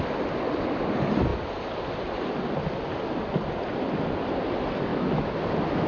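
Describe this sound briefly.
White-water rapids rushing steadily around an open canoe as it runs down a rocky river.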